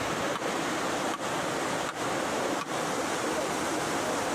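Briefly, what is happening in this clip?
Steady rushing of cascading water: the discharge from the Tsujun Bridge stone arch aqueduct.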